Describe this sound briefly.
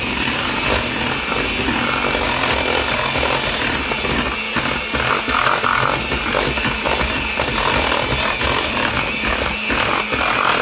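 Electric hand mixer running with a steady whine, its beaters churning chocolate cake batter in a plastic bowl.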